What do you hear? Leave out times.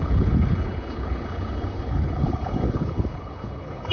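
Cat 420F backhoe loader's diesel engine running just after starting.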